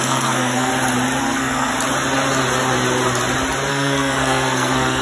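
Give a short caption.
Upright bagless vacuum cleaner running steadily as it sucks fine dirt off a rug, with a few sharp ticks of grit going up into the machine.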